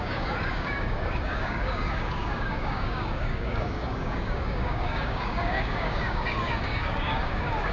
National Theater, Taipei - in the square